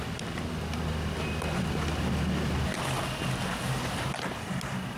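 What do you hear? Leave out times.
Outdoor sound of infield baseball practice.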